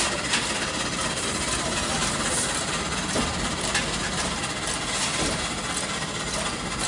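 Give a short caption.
Steam locomotive CN 7470, an 0-6-0 switcher, standing under steam with a steady hiss and rumble while it is swung round on a turntable, with a few light clanks.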